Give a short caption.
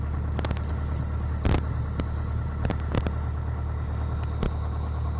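Piper PA-28-161 Warrior's four-cylinder Lycoming engine running steadily, a loud low drone heard inside the cabin, with a few sharp knocks and a rustle as things are handled in the cockpit.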